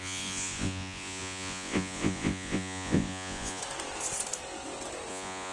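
Rubber mallet tapping a large floor tile five times in quick succession, bedding it down into the sand-cement mortar.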